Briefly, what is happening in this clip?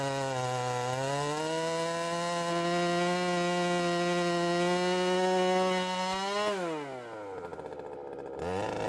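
Piped Holzfforma G395xp 95cc two-stroke chainsaw with a 36-inch bar and .404 chain, cutting a large log at high revs under heavy load.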